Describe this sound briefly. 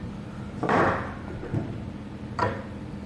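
A metal spoon clinking against a plastic tub and dish as baking soda is scooped: three separate short clinks.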